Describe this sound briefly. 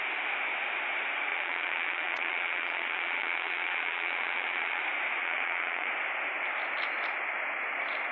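Water rushing from the open spillway gates of a large river dam and churning below it: a steady, even rush of noise, with a few faint clicks.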